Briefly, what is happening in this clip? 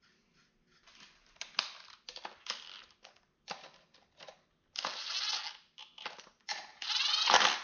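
Metal parts and bolts clink and click as a pulley is fitted by hand.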